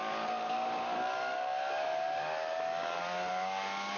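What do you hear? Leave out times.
Vespa PX two-stroke single-cylinder scooter engine on the move, pulling up through the gears.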